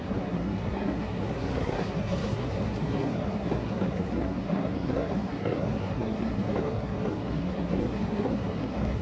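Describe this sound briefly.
Semi truck's diesel engine running while the truck rolls slowly, heard inside the cab as a steady low drone.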